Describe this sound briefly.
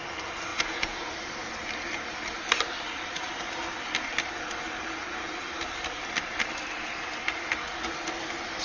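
Model garden-railway train running, heard from a camera riding on it: a steady hum of the electric drive and gears, with short clicks at irregular intervals from the wheels on the track.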